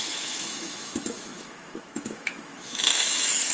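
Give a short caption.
Vape mod being drawn on: two long hissing pulls of air through the atomizer with the coil sizzling, and a few light clicks between them.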